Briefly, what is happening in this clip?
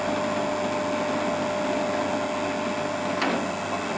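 Drill press running steadily, its bit cutting into a small steel block held in a machine vise.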